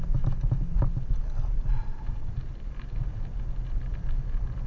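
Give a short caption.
A bicycle rolling over a gravel track, heard from a helmet-mounted camera: a steady low rumble of tyres and wind with scattered clicks and knocks as the bike jolts over stones.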